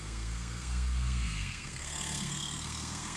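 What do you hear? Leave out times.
Steady low traffic rumble.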